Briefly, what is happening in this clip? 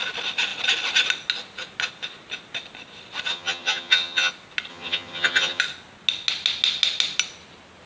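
Fine-mesh stainless steel sieve shaken and tapped over a stainless steel bowl to sift cocoa powder.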